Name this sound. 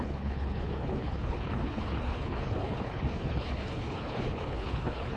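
truck engine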